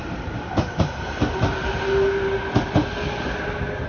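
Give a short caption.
JR Kyushu 787 series electric train pulling out and moving away, its wheels rumbling and clicking sharply over rail joints and points, with a whine that rises in pitch as it gains speed.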